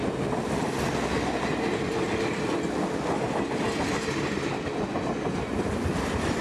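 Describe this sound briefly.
Passenger cars of an excursion train rolling past close by: a loud, steady rumble of steel wheels running on the rails.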